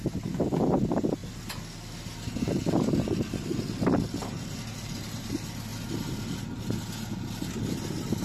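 Zamyad pickup truck's engine idling steadily, with scuffs and knocks from someone moving about on its metal load bed and one sharp, loud knock about four seconds in.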